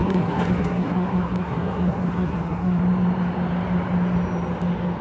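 Road traffic passing close by: a container truck going past and away, then a car, with tyre and engine noise over a steady low hum.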